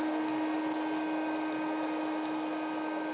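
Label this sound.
popcorn maker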